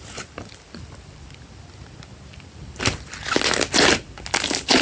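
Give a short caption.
Thick blue slime squeezed and kneaded by hands, with trapped air popping and crackling in sharp clicks. The clicks come in clusters.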